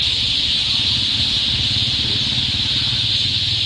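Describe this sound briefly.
A large flock of birds calling all at once in the trees, making a dense, steady chorus that does not let up.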